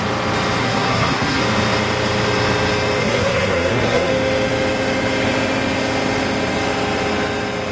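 A heavy engine runs steadily on the dredging vessel, a constant hum with a held pitch, until it cuts off suddenly near the end.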